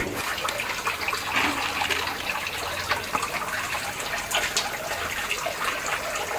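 Water from an aquaponic system's grow-bed drain pipes falling and splashing into the fish tank below: a steady trickling splash.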